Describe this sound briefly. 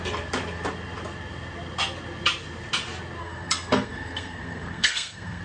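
A steel spatula clanking and scraping against a steel wok as fried rice is stir-fried, with irregular sharp metal strikes coming in runs. A steady low hum runs underneath.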